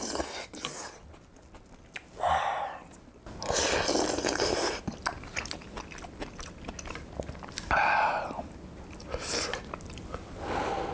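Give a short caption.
A person eating ramen.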